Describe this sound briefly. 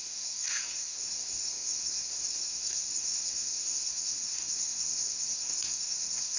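A steady high buzzing insect chorus runs throughout. A few scattered clicks.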